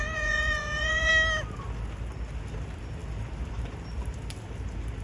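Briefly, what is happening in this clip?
Domestic cat meowing again and again, more than a dozen calls. The first few are long and drawn out.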